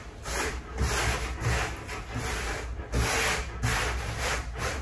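Irregular scratchy rubbing strokes, about one every half second: a pumice stone worked like a comb over a French Bulldog's short, thick coat, pulling out shedding undercoat.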